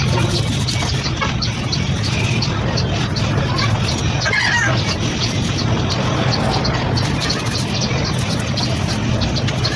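Chickens clucking in the background, with one louder call about four seconds in, over a steady low hum.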